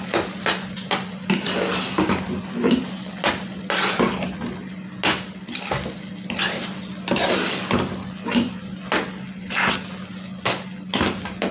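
Metal spoon stirring thick, oily cooked beans in a pot, scraping and knocking against the pot in quick, irregular strokes. A steady low hum runs underneath.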